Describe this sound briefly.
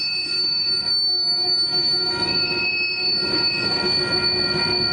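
Freight train cars rolling past with wheels squealing in several steady high-pitched tones over the rumble of the train.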